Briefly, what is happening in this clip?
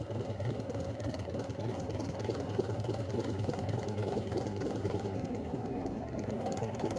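Two Class 25 diesel locomotives, each with a Sulzer six-cylinder engine, working in tandem as they haul a passenger train slowly past.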